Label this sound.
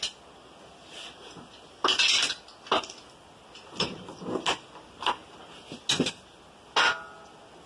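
metal clanking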